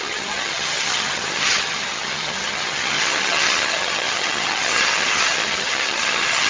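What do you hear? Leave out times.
Castillo fireworks tower burning: its spark fountains give a steady loud hiss and crackle.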